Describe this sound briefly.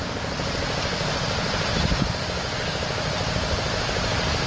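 Steady outdoor rumble and hiss that stays level throughout.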